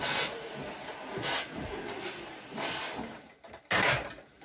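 Steam-generator iron hissing with steam as it slides over a shirt, swelling in a few puffs. About four seconds in comes a short, loud knock as the iron is set down on its base.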